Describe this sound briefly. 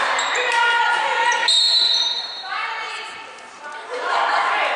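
Echoing gym sounds of a basketball game: voices shouting and a basketball bouncing on the hardwood floor.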